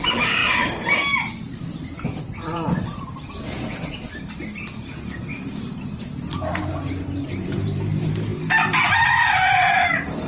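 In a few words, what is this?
rooster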